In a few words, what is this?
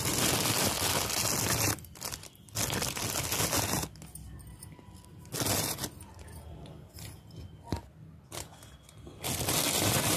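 plastic bag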